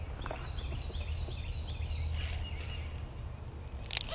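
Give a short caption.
Spinning rod and reel being worked.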